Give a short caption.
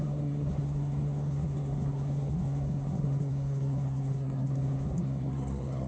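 Turbocharged Rotax 915iS four-cylinder engine and pusher propeller of an AutoGyro MTOsport gyroplane running steadily in flight, close up from a camera on the wheel pant, with wind rush.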